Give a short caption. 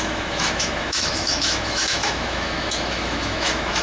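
A scattered run of small, sharp clicks and ticks, about a dozen of them, with two louder ones, over a steady low hum and hiss.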